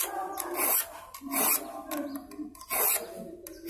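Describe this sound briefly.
A metal file rasping across the teeth of a steel hand saw as the saw is sharpened.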